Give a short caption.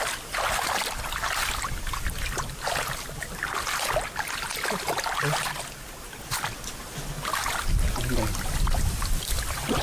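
Hands splashing and sloshing irregularly through shallow muddy water while feeling for catfish, with wind rumbling on the microphone.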